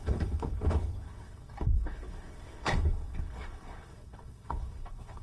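CV axle being pushed by hand into the transmission's differential side with the splines lined up: scraping and low handling noise, a low thump about one and a half seconds in and a sharp knock a second later.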